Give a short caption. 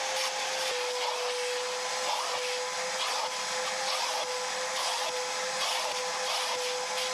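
Kärcher vacuum cleaner running steadily with a constant motor whine, with scattered small clicks over it.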